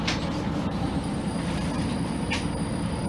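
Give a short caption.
Cabin sound of a 1999 MAN NG312 articulated city bus under way: steady diesel engine and rolling rumble.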